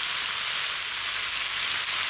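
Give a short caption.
Finely chopped onions sizzling and frying in hot oil on a wide tawa griddle, turning brown. A spatula stirs them again and again.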